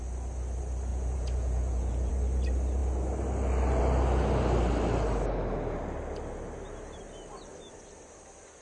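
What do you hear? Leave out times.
A car going by.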